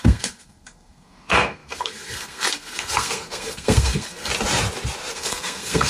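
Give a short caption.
A long cardboard shipping box being handled and opened by hand: packing tape torn and peeled, cardboard flaps rubbing and scraping, with knocks as the box is turned over and set down.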